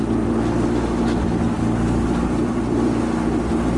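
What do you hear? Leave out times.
A sailboat's auxiliary engine running steadily, with wind buffeting the microphone and water rushing past the hull.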